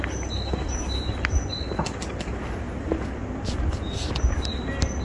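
A small bird calling: quick runs of short, high two-note chirps, about three a second, pausing about one and a half seconds in and starting again near the end.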